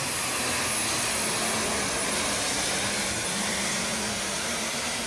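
Pulling tractor's engine running flat out under full load as it drags a weight-transfer sled, a loud, steady, dense noise that swells slightly about half a second in.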